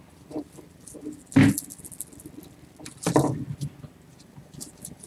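Twine and dry needles of a small handmade broom rustling and scratching as the twine is pulled tight and knotted, with a sharp knock about one and a half seconds in and a louder rustle just after three seconds.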